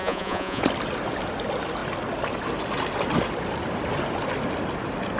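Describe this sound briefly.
Water sloshing and splashing steadily, with a few short, sharper splashes.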